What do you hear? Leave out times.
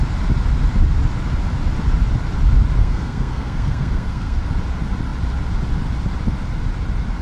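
Steady low rumble of a car driving along a road, heard from inside the moving vehicle.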